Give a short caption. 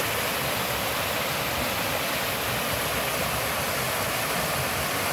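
Mountain stream rushing over rocks in a steady, unbroken rush of water.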